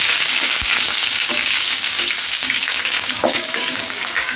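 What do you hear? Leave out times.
Garlic cloves, chana dal, dried red chillies and cumin sizzling in hot oil in a non-stick frying pan as a tempering, stirred with a wooden spatula. The sizzle is loudest just as they go in and dies down gradually as they fry.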